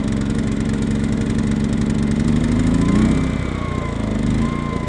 Sound effects > Other mechanisms, engines, machines
Gas Generator idling.